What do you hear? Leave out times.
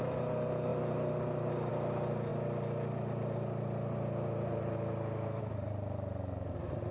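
Motorcycle engine running on the move.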